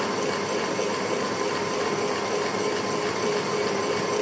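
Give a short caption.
Electric fan running steadily: an even hiss of moving air with a faint steady hum beneath it.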